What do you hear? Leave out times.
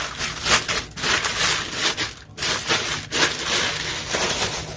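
Plastic packaging wrap crinkling and rustling as a clear plastic organizer tray is unwrapped and handled, in irregular bursts.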